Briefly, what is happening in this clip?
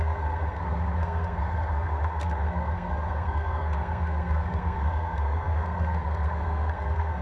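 Steady cabin noise inside an Airbus A319 in flight, heard from a seat over the wing. Engines and airflow make a constant low rumble with a few steady tones above it.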